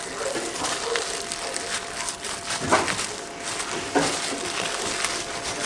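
Bamboo sushi mat and plastic-gloved hands handling a gimbap roll on a cutting board: light rustling and crinkling with a few short clicks and knocks, over steady kitchen background noise.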